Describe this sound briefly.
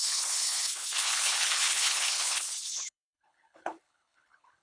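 Angle grinder with a thin cutting disc cutting through a steel bar, a steady hissing grind.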